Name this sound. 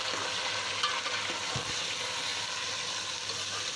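frying meat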